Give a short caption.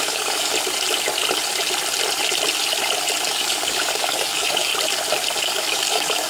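Water running steadily from a bath tap, pouring into a tub as it fills.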